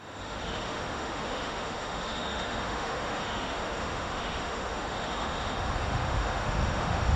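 Outdoor background sound: a steady hiss with short, high chirps that repeat about once a second. A low rumble grows louder toward the end.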